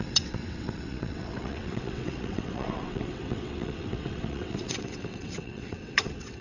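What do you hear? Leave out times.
Propane camp-stove burner running with a steady rushing hiss.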